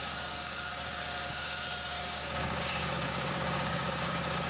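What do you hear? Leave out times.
Engine-driven circular saw bench running steadily while a log is ripped into boards.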